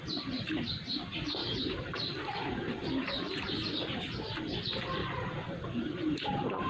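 Birds chirping in a quick run of short high notes, over soft chewing and mouth sounds of someone eating. Two sharp clicks come near the end.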